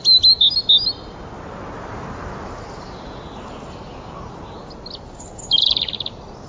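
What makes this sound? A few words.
birds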